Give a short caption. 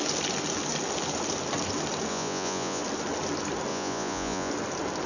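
Chopped onions sizzling steadily in hot oil in a kadai as they sauté.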